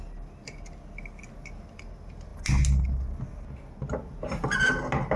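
Handling of a gas stove and a metal wok: small clicks at the burner knob, one louder thump a little under two and a half seconds in, then a few light knocks and clicks with a brief metallic ring near the end.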